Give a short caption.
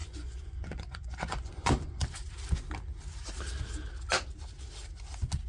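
Plastic battery case parts clicking and knocking as they are fitted together.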